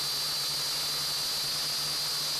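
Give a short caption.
Holy Stone U818A quadcopter's motors and propellers whining steadily in flight, picked up close by the drone's own onboard camera. The high whine wavers slightly in pitch over a steady low hum.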